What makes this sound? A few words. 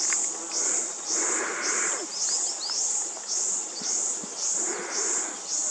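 insect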